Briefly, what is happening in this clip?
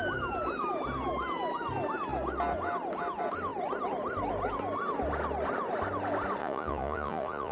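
Emergency-vehicle siren in a fast yelp.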